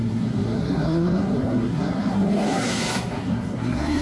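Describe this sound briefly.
Drift car engine running and revving.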